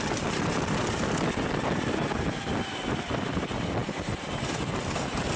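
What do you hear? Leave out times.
Kart engine running hard on track, its pitch rising and falling over and over as it accelerates and lifts through corners.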